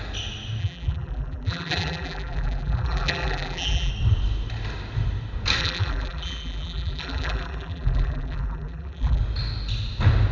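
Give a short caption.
Squash rally.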